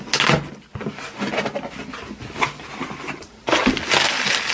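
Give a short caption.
Hands opening a cardboard shipping box.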